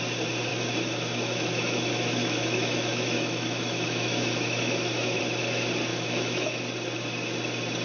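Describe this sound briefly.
A 12-inch Craftsman/Atlas metal lathe starts up and runs steadily with a low motor hum.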